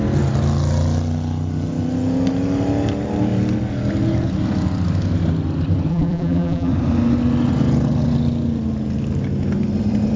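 Several vintage modified stock cars racing around an oval. Their engines rise and fall in pitch as the cars pass and accelerate out of the turn.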